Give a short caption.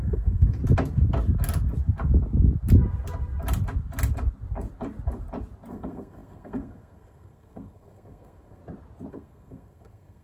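A screwdriver working a T20 Torx screw on the underside of a car bonnet.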